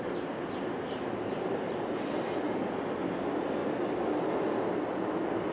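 MTR M-Train electric multiple unit rolling slowly along depot track, its running noise slowly growing louder as it approaches, with a brief high-pitched wheel squeal about two and a half seconds in.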